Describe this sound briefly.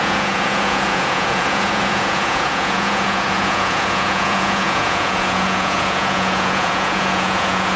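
Bus engine running at a steady pace with constant road and wind noise, heard from inside the bus cab.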